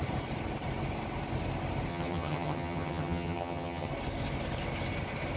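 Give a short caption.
Concrete mixer truck's diesel engine idling steadily, a constant low hum.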